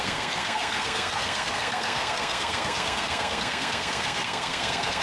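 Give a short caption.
The Great Laxey Wheel, a 72-foot water wheel, turning with a steady rush of water pouring through its buckets.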